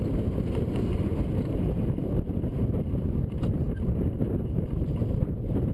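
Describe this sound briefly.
Strong wind buffeting the microphone of a boat-mounted camera on a sailboat in a gusty race, a steady loud rumble.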